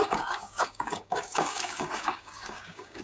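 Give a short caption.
Fingers picking at and peeling packing tape off a cardboard shipping box. Scattered scratches and clicks come first.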